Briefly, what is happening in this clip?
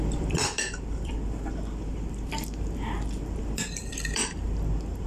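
Metal spoons, forks and a serving ladle clinking and scraping against ceramic plates and a cooking pot, in scattered clinks that come in loose clusters.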